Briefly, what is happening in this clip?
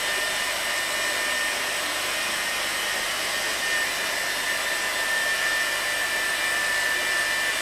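High-speed grinder running steadily with a high-pitched whine over a hiss, setting up to grind the jaws of a three-jaw chuck on a rotary table.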